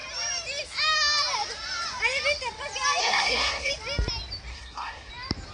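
Several children's high-pitched voices calling out and chattering, loudest through the middle. Near the end there is a single dull low thump.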